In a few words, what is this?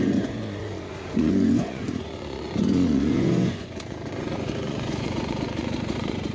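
dirt bike engine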